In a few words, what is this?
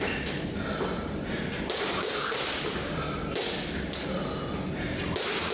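knocking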